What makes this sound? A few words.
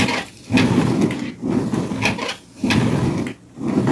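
ab roller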